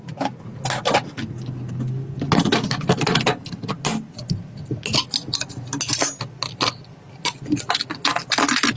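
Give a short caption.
Small workshop sounds of thin sheet steel being worked by hand into a box: a run of quiet clicks, taps and scrapes as it is marked, bent and handled.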